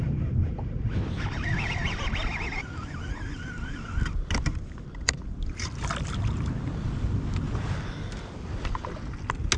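Steady low wind rumble on the microphone with water moving against a kayak hull, broken by a few sharp clicks about halfway through and again near the end.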